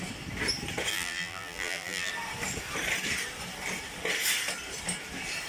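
Passenger train running: a steady low rumble with irregular rattles and clinks.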